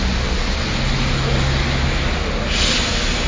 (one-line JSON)
{"title": "Zhongshan District, Taipei - Thunderstorm", "date": "2013-07-06 14:37:00", "description": "In front of the entrance convenience stores, Sony PCM D50 + Soundman OKM II", "latitude": "25.07", "longitude": "121.53", "altitude": "13", "timezone": "Asia/Taipei"}